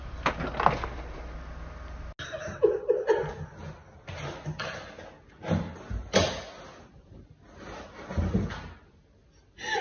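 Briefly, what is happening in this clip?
A run of short household clips: repeated knocks and thumps, with some brief voices and laughter in between.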